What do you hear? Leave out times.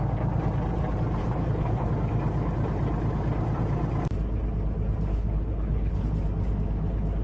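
Yamaha UF-28 fishing boat's engine idling steadily.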